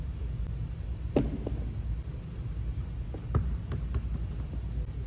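A basketball bouncing on a hardwood gym floor. One loud bounce with a short ringing note comes about a second in, then a few quicker bounces follow close together, over a steady low rumble.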